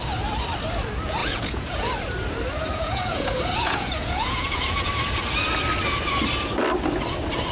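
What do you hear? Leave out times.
Electric motors and gearboxes of RC scale crawler trucks whining, the pitch rising and falling with the throttle as they climb over sand.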